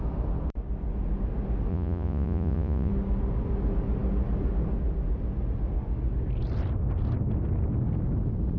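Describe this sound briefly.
Loud, steady low rumble of a ship's engine exhaust and machinery in and around the funnel.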